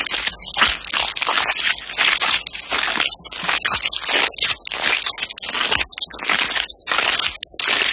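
Close-miked paper being crinkled and picked at by fingertips: a dense, irregular run of crackles and crunches.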